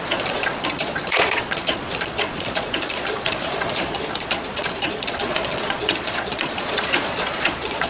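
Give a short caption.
Many weight-driven cuckoo clocks ticking together, their escapements making a dense, uneven stream of overlapping ticks.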